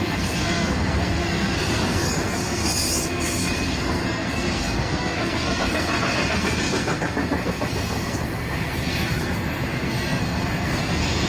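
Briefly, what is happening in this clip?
Florida East Coast Railway freight cars (autoracks and intermodal well cars) rolling past at speed: a steady loud rumble of steel wheels on rail with a regular clickety-clack.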